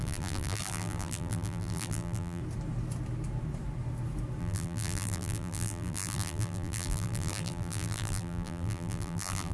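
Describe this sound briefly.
Topps Finest baseball card pack wrappers crinkling as gloved hands tear them open and handle the cards, with irregular crackles throughout. A steady low hum runs underneath.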